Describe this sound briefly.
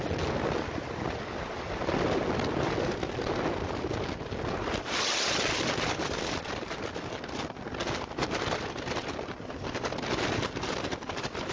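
Wind buffeting the microphone and water rushing past the hull of a boat running at speed, with its twin Suzuki 350 V6 outboards underneath.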